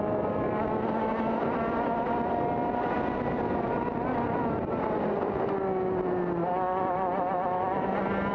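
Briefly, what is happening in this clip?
TKM two-stroke kart engine running hard on track, its pitch climbing under full throttle.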